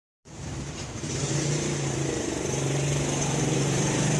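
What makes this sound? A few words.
motorcycle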